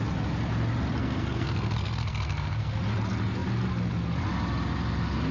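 Monster truck engines running loud and deep as the trucks drive across a grass arena, the engine note rising a little a few times as the throttle is opened.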